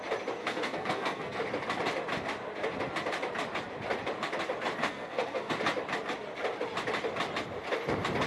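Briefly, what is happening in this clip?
Express train's passenger coaches running past at speed on the adjacent track, close by.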